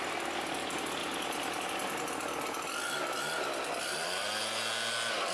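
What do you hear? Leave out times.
Chainsaw revved in quick, repeated throttle blips, its pitch rising and falling with each one, over a steady hum of heavy machinery and traffic.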